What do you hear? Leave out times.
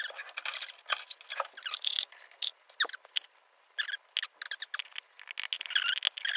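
A disassembled lock's brass plug, key and small pins handled by fingers over a plastic pin tray.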